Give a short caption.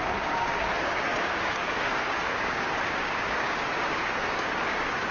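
Large concert-hall audience applauding steadily after a performance, a dense even clapping.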